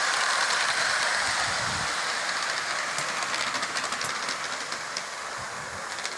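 Ridden miniature steam locomotive running on a raised track, a steady rushing rumble with a quick patter of wheel clicks over the rail joints. It grows gradually quieter as the train moves away.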